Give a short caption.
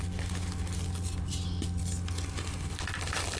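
Gym chalk being crushed and crumbled by hand: irregular crunchy crackles and crumbles of powdery chalk, with a low steady hum underneath.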